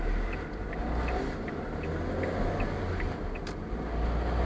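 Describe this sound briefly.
Car driving, with engine and road rumble heard from inside the cabin that swells and eases with speed.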